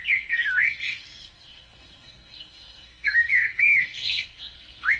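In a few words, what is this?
bird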